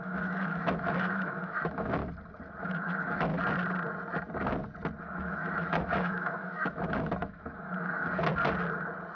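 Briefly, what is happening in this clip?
Rowing shell under way with the crew rowing.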